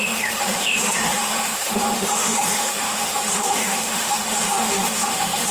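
Water running from a hose and splashing into a muddy puddle and over a small model tractor.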